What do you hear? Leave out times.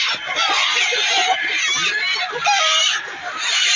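A crowded flock of chickens, hens and roosters together, calling over one another without a break.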